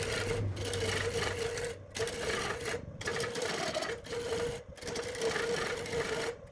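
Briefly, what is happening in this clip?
Wood lathe spinning a large wooden blank while a turning gouge cuts into it: a steady hum with a scraping, shaving noise over it.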